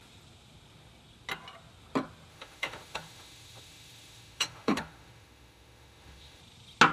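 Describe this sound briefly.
Sharp metal clinks and knocks from a 24 mm combination wrench being fitted onto and worked against a plug under a Vespa LX engine's crankcase, about a dozen irregular strikes.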